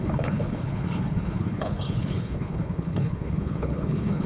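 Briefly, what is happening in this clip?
Steady low rumble of road traffic, with a few sharp metal clicks from wire and pick tools being worked into a car lock cylinder held in a vise.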